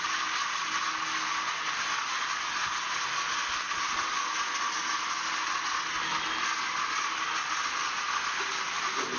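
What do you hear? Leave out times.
Small toy remote-control helicopter's electric motors and rotor blades whirring steadily in flight.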